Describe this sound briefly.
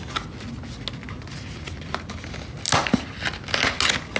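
A small cardboard box being handled and opened by hand: paperboard rustling and scraping.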